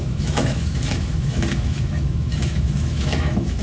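A spoon stirring dry chow mein noodles coated in melted butterscotch and peanut butter in a mixing bowl: faint, irregular rustling and scraping over a low room hum.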